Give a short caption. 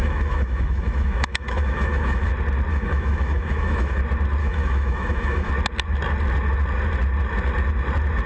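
Heavy wind rumble on the microphone of a camera riding on a moving road bike, steady and loud.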